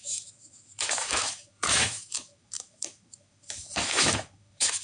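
Pages of a paperback book being turned and smoothed by hand, a string of short papery rustles and swishes from its thick, stiff pages.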